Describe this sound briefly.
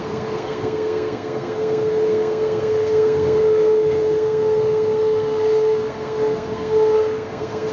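Amtrak Piedmont passenger train rolling with a steady, high-pitched brake squeal over the rumble as it slows into a station stop.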